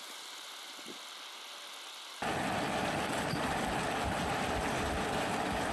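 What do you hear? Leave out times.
Bacon sizzling in a frying pan on a propane camp stove.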